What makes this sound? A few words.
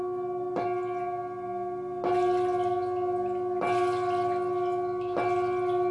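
singing bowl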